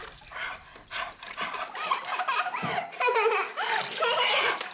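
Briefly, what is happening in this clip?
Wordless human vocal cries.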